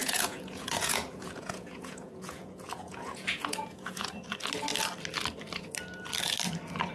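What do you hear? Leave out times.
A golden retriever chewing a dried pig ear, with irregular crunches and sharp cracks as its teeth break the hard chew.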